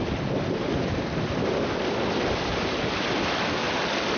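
Flowing creek water rushing around a kayak, with wind buffeting the microphone: a steady rush of noise.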